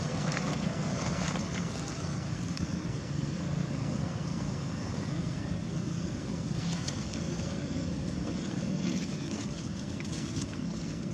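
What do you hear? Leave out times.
Steady outdoor background noise with a low, even hum like a distant engine, and scattered soft crackles of dry leaves as the macaques shift about on the leaf litter.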